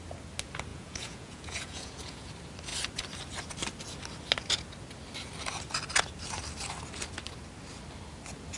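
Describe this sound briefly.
Small plywood model-kit parts handled and fitted onto a wooden chassis by hand: scattered light clicks and short scrapes of wood on wood, at an irregular pace.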